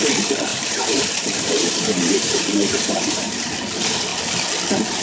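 Heavy rain beating on a car's windshield and roof, mixed with tyre spray hissing on a flooded highway, heard from inside the moving car: a loud, steady rush.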